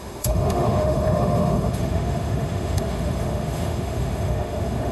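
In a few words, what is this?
spatula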